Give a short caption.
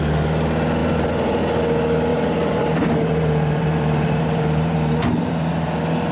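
Bobcat S220 skid steer loader's diesel engine running steadily at working revs. Its pitch sags briefly a few times as the machine drives and pushes its bucket into a dirt pile.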